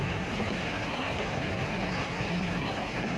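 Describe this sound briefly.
Egg noodles cooking in a wok of water on a gas burner: a steady bubbling hiss, with sharp clicks of wooden chopsticks knocking the metal wok as the noodles are stirred and lifted.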